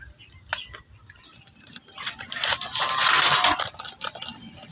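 A plastic spice shaker of dried basil leaves being shaken, a short rattling of the dry herb through the sifter holes about two seconds in, after a single light click; a few small clicks follow as the jar is handled.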